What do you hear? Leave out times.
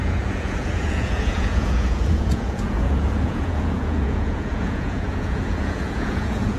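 Street traffic.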